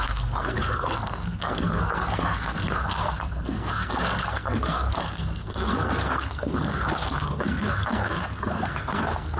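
Pool water splashing and sloshing as forearms are bent and straightened quickly at the surface, a run of many short, irregular splashes.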